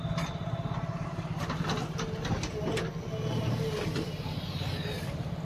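A vehicle engine running steadily with a fast, even pulse, with street traffic around it.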